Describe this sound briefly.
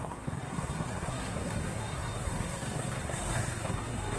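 Street traffic of motorbikes riding past with a steady low rumble, mixed with indistinct voices of people nearby.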